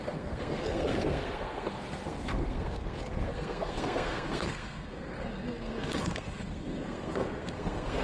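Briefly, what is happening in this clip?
Small waves washing against a gravel and seaweed shoreline, with wind buffeting the microphone.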